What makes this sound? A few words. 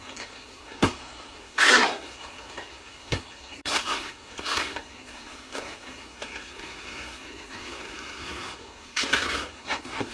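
trowel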